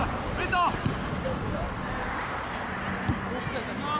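Football players shouting to each other on the pitch. A leather football is kicked with a sharp thud about a second in, and again more faintly near the end.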